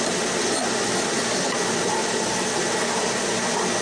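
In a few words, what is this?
room noise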